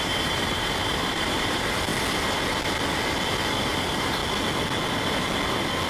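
Lifan KPR 165 motorcycle cruising at a steady highway speed, its engine running under a dense, even rush of wind on the on-board microphone, with faint steady whining tones above.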